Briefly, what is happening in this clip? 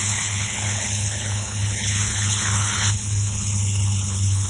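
Carpet-cleaning extraction machine running steadily for upholstery cleaning: a low hum with an airy hiss of vacuum suction over it.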